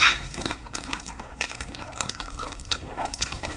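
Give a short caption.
Close-miked eating of barbecued chicken.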